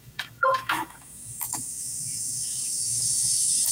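A few faint, short clicks in the first two seconds, followed by a faint high hiss that slowly grows louder toward the end.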